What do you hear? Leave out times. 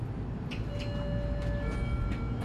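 Steady low traffic rumble with a few light clicks.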